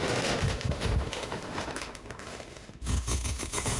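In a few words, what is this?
packaging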